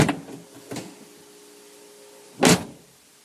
Opening-Closing Truck 2
auto, automobile, car, diesel, door, drive, driving, engine, ford, gas, gear, motor, open, race, race-car, racing, revving, start, truck, vehicle, vroom